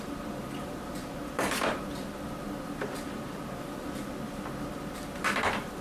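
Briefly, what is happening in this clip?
A hand reaching into a bucket of soapy water to pull out a rubber band-saw tire.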